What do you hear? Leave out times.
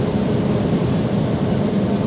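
Steady cabin drone of a small high-wing, strut-braced propeller aeroplane's engine and propeller in flight, heard from inside the cabin. It is an even, loud hum with a strong low note and a faint thin high whine above it.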